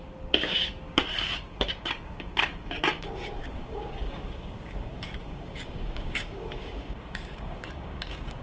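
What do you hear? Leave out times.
Metal spoon scraping and clinking against an aluminium pot and colander.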